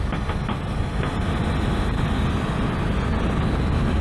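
Wind and road noise rushing over the microphone of a motorcycle riding at about 40 mph, with the bike's engine running under it and a few faint clicks in the first second or so.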